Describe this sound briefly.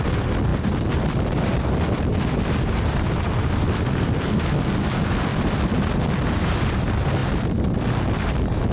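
Steady, loud wind rush buffeting the microphone of a motorcycle rider at speed, with the 2019 Suzuki GSX-R750's inline-four engine running underneath.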